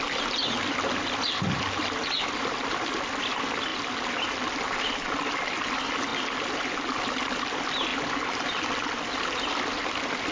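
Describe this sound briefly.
Steady trickle of running water, with ducklings peeping.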